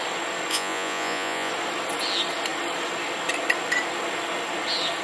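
Metal spoons clinking against a stainless steel bowl and a small glass jar as soft labneh cheese is scooped and pushed off into the jar: a few light, sharp clinks over a steady background hiss.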